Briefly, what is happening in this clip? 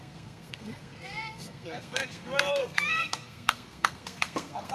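Young players and spectators at a youth baseball game shouting and calling out in high voices.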